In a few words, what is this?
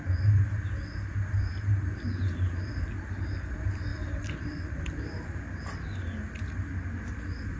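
insect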